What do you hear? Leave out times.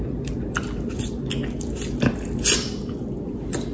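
Close-up chewing and mouth sounds of a person eating boiled shrimp, with small clicks and crackles as the shells are peeled by hand.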